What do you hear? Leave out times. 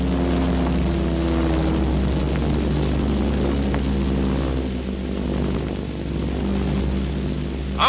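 Several propeller-driven biplanes droning in formation flight, their engine pitch slowly rising and falling as the planes pass.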